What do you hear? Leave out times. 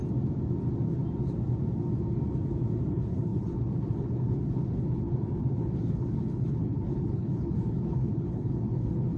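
Steady low rumble of an Airbus A330-200 passenger cabin in flight: engine and airflow noise, with a faint steady whine above it.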